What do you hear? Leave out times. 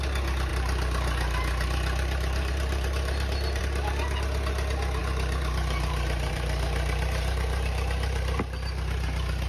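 Caterpillar crawler bulldozer's diesel engine running steadily as the dozer works.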